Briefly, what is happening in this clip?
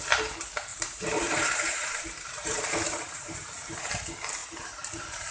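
Wet, freshly drained potato strips landing in a kadhai of hot mustard oil and onions, setting off a steady sizzle, with a few clicks as pieces drop in.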